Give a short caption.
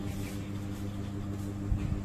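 Electric hair clipper running with a steady hum.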